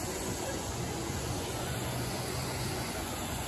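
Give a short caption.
Steady rush of falling and splashing water from a pool fountain, with water spouting from statues and a small waterfall pouring over a stone wall.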